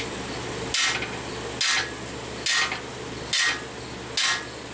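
Hammer blows on a cam bearing driver bar, driving the rear (number 5) cam bearing into the cam bore of an old Chevy engine block: six evenly spaced, ringing metallic strikes, a little faster than one a second.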